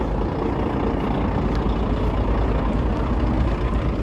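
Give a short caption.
Heavy trucks' diesel engines idling, a steady low rumble.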